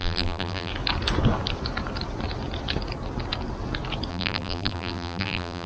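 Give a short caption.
Screwdriver tightening the small cover screws on a Daiwa Goldcast 508RL spincast reel: faint, irregular small clicks and scrapes of the blade in the screw slots and of the reel turning in the hand.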